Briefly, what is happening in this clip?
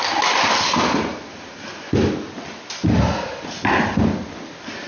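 Burpees on a hardwood floor.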